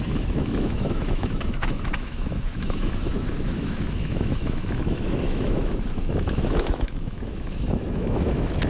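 Wind buffeting the camera microphone on a fast mountain-bike descent, with tyre rumble over the dirt trail and scattered clicks and knocks from the bike over bumps, a cluster of them near the end.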